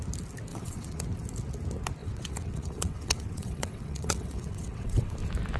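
Wood campfire crackling: burning logs give scattered, irregular sharp pops and snaps over a faint low rush.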